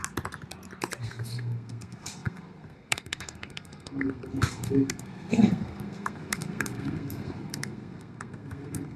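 Computer keyboard typing: quick, irregular runs of keystrokes as commands are entered.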